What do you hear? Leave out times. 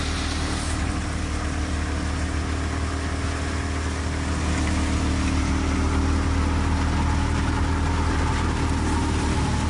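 Massey Ferguson 385 tractor's diesel engine driving a thresher through its PTO shaft, both running steadily under load.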